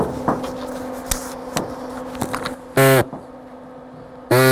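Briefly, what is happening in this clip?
Scattered scrapes and clicks of needle-nose pliers prying rusted sheet metal out of a rear-window channel.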